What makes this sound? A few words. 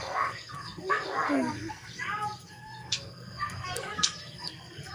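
chicken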